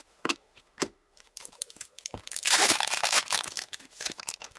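A foil trading-card pack crinkling as it is torn open and pulled apart, loudest a little past halfway. Before that come two light taps from cards being handled.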